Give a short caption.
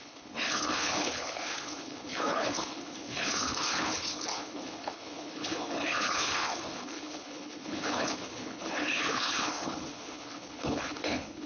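Thick apple halwa cooking in ghee in an iron kadai, stirred and turned with a perforated metal spatula.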